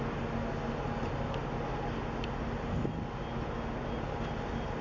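Steady low mechanical rumble with a steady hum running through it.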